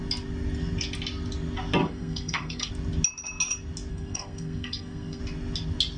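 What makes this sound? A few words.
hot oil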